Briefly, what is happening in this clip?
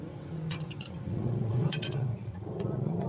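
Metal tools clinking on an automotive air-conditioning compressor as it is unbolted: scattered sharp clicks.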